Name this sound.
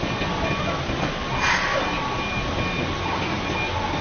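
truck engine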